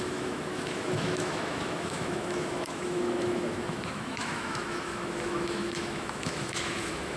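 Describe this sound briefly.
Footballs being kicked and juggled on a grass pitch: short sharp thuds scattered irregularly, over background voices.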